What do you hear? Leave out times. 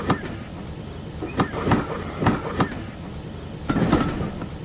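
Toy train trucks and coach rattling as they roll past behind a motorised toy engine.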